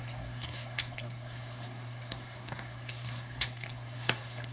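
Sticky tape being pulled, torn and pressed down onto the corners of a fabric-covered cutting mat: several short sharp snaps spaced a second or so apart, over a steady low hum.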